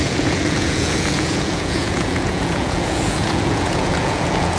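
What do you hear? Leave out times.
Steady city background noise: a low, even hum of traffic with no distinct events.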